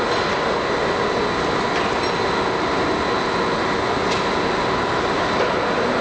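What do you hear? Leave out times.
DAIDO plate rolling machine running under load as it bends a thick steel plate: a steady mechanical drone with a constant whine and scattered light ticks.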